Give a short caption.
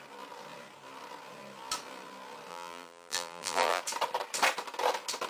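Metal Fight Beyblade tops whirring steadily as they spin in a plastic stadium.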